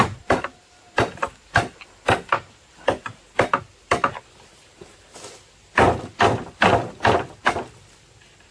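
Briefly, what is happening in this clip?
Machete blade striking split bamboo.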